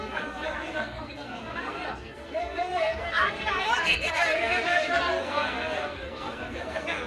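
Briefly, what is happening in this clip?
Overlapping chatter of many people talking at once, with no single voice clear.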